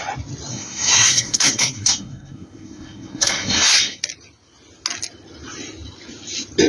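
Hands handling ration rice and a small iron ring on a white plastic plate: a series of sharp clicks and taps, the loudest about three and a half seconds in, with a brief rustle of grains about half a second in.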